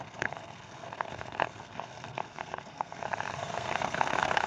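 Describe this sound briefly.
Remote-control car running over tiles, heard from a camera mounted on the car.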